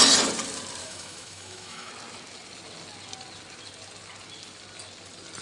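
A spatula scraping in the kadai at the start, fading over about a second into a faint, steady sizzle from the cooling pan.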